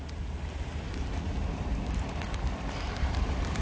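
Storm wind and rain on a moving vehicle, heard from inside: a steady low rumble and hiss with scattered ticks of raindrops on the glass, growing louder.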